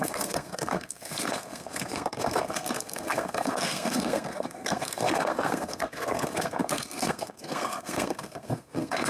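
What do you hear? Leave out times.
Toy packaging being handled and pulled apart by hand: a dense, continuous crinkling and rustling with many small clicks and snaps as the toy is worked free of its box and wrapping.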